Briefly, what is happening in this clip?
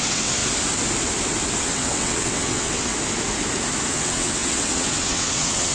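Small waterfall pouring over a ledge onto rocks.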